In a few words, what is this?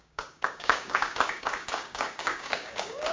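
applause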